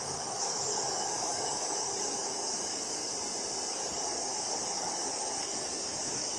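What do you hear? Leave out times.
The four GP7200 turbofan engines of an Airbus A380-861 at takeoff thrust: a steady high-pitched whine over a low rumble as the jet rolls down the runway and climbs away.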